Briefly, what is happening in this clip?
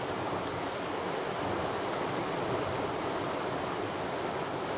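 Rushing mountain stream: a steady, even wash of flowing water with no breaks.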